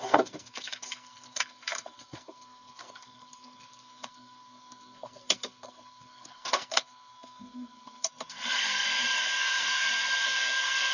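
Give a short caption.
Irregular clicks and knocks of hands working with leads and tools on a workbench.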